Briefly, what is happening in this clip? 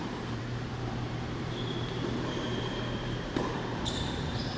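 Tennis rally on an indoor hard court.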